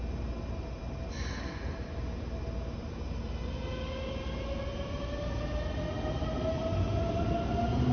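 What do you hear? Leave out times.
Keikyu 600 series electric train (set 602F) pulling away, its Mitsubishi GTO VVVF inverter whining in several tones that climb in pitch as it accelerates.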